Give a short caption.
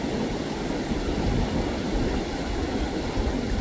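Wind buffeting the microphone: a steady, even low noise without breaks.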